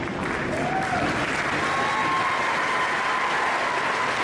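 Audience applauding and cheering for a youth cheerleading routine, swelling about half a second in, with a long held high cheer over the clapping.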